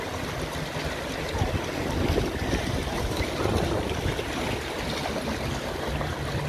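Small lake waves washing and splashing in the shallows at the shoreline, a steady rush of water, with wind rumbling on the microphone.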